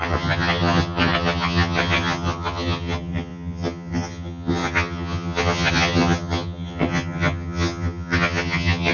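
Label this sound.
clicking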